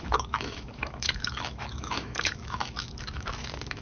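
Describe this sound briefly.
Close-up eating sounds of someone biting into and chewing crispy fried chicken wings topped with cheese sauce: a dense, irregular run of crunches from the fried breading.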